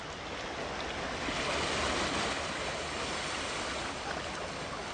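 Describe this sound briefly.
Wind and water on the shore.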